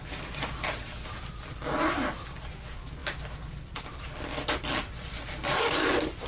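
A nylon backpack being handled and searched by hand: fabric rustling, zipper noise and small clicks, with two louder rustling swells about two and six seconds in.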